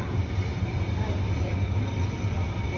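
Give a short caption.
A train close by.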